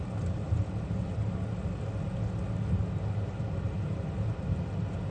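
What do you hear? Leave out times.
Thick tamarind-ginger mixture simmering in an iron kadai as jaggery is dropped in and stirred with a wooden spoon, over a steady low hum.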